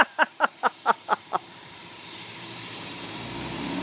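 A man laughing in quick, even bursts for about a second and a half, then the hiss of a compressed-air paint spray gun building up and running steadily as it sprays black enamel onto a car body.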